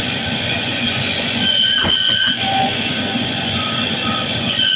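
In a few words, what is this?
band saw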